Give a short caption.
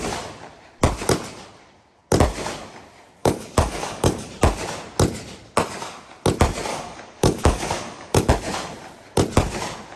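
Consumer firework cakes firing.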